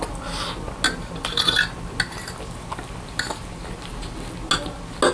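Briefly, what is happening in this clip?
A metal fork clinking and scraping against a plate as palabok noodles are gathered up.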